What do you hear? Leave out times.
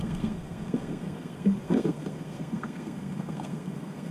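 Sea water lapping and trickling against a kayak's hull.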